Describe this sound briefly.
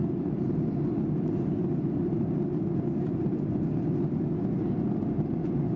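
Steady cabin roar of a Boeing 737-800 in cruise: its CFM56 engines and the airflow over the fuselage heard from inside the passenger cabin as an even, deep rumble.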